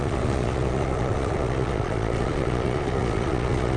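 Alsthom diesel-electric locomotive idling at a standstill, its engine giving a loud, steady low hum.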